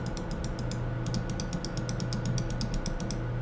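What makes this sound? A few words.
mouse button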